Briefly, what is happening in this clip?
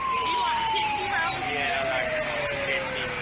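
Fire truck siren giving one quick rise.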